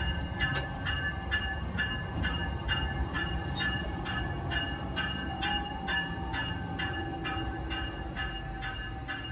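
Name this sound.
train bell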